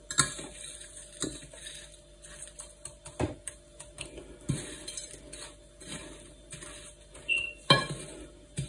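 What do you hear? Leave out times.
Metal fork clinking and scraping against a glass plate while potato balls are rolled in their coating: scattered light taps.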